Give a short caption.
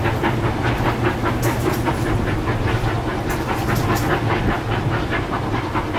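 NSW 36 class 4-6-0 steam locomotive 3642 working hard up a steep grade, its exhaust beating steadily, with the passenger carriages' wheels clicking over the rail joints and a steady low drone beneath. The sound fades slowly as the train draws away.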